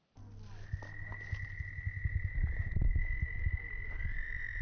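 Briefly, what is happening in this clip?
The channel's intro soundtrack.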